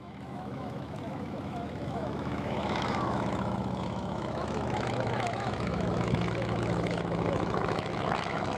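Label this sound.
airplane engine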